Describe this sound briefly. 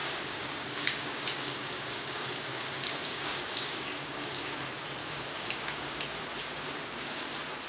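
Steady rain falling on potted plants and puddled concrete, with scattered individual drops ticking sharply close by.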